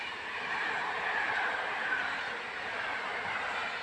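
PKP Intercity passenger coaches behind an EP09 electric locomotive rolling past at speed: steady rolling noise of steel wheels on rails, with a faint high whine sliding down in pitch about a second or two in.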